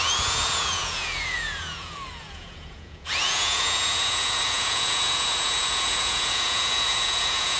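330 W corded electric drill switched on and spinning up to a steady high whine, then released so the whine falls as it coasts down. About three seconds in it is switched on again, spins up and runs steadily. The seller says this motor sparks heavily at its carbon brushes.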